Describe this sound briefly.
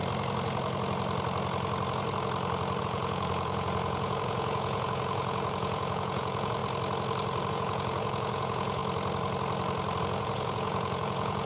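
Tractor's Perkins diesel engine running steadily at idle with a low, even note.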